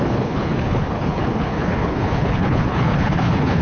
Sound of the waves, Rolling stones, wind
Zoom H2n MS+XY
Taitung County, Daren Township, 台26線, 23 March